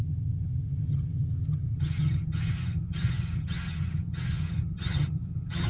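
Ryobi cordless screwdriver tightening a worm-drive hose clamp on a cold air intake. The motor whirs steadily, then gives way about two seconds in to a run of regular rasping bursts, a little under two a second.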